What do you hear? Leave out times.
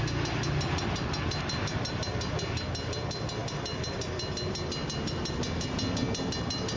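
Coaster F40PH-2C diesel locomotive under power as its train pulls away.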